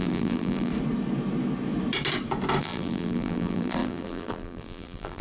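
A metal knife clattering down onto a glass chopping board, over the steady whir of an air fryer's fan. About three and a half seconds in, the air fryer basket is pulled out with a clack, the fan noise drops away, and a few lighter clinks follow.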